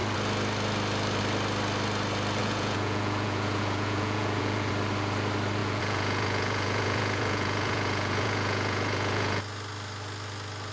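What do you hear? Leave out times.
Small lawnmower engine running steadily at a constant speed, its oil a blend of 5W-30 motor oil and graphite. The sound comes in several joined clips.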